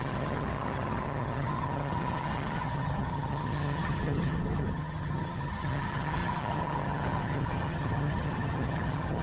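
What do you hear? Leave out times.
Car driving through city streets.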